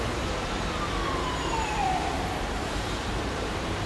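Steady street traffic noise with one siren wail that falls in pitch over about two seconds, starting about half a second in.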